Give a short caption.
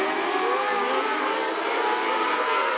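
Several wingless 600 micro sprint cars racing in a pack, their 600cc motorcycle engines running at high revs. Several engine notes waver up and down against each other as the drivers work the throttle through the turn.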